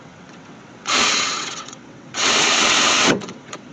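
Cordless power tool with a socket run in two short bursts, driving in the bolts of a new rear brake caliper. The second, longer burst drops in pitch as the tool winds down.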